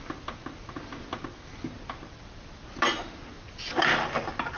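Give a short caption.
Metal clicks and clinks of steel dado blades and a wrench as a 3/8-inch dado stack is fitted onto a table saw arbor and the arbor nut tightened.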